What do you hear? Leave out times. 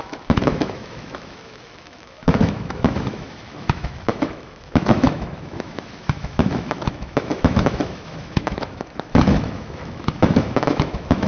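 Professional aerial fireworks display, shells of up to 4 inches.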